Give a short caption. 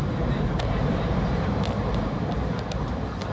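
TRA Puyuma Express tilting electric train (TEMU2000) running.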